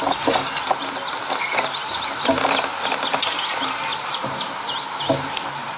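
Wild birds chirping and singing continuously along the river, many short high calls overlapping, with scattered light clicks and two brief bursts of noise near the end.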